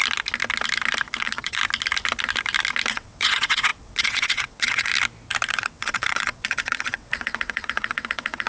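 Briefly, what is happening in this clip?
Continuous typing on a Tastierarossa 60% mechanical keyboard with GMK keycaps, top-mounted with an aluminium plate and no foam.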